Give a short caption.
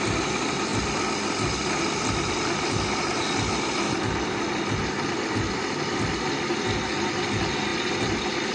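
De'Longhi Magnifica Evo automatic coffee machine frothing milk from its milk carafe and dispensing it into a glass: a steady pump buzz with the hiss of steam and milk.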